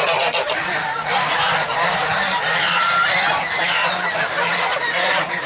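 A flock of domestic geese, Toulouse geese among them, honking and chattering without a break, many calls overlapping, over a steady low hum.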